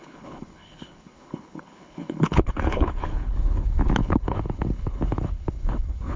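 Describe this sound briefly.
Close handling noise on the kayak and camera.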